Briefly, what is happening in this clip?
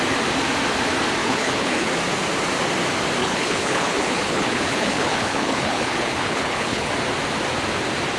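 Man-made waterfall: a curtain of water pouring down a wall close by, a loud, steady rush of falling water.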